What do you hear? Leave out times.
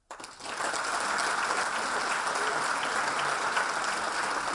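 Audience applauding.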